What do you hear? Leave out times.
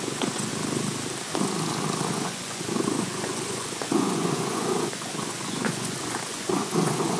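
Grey domestic cat purring right at the microphone.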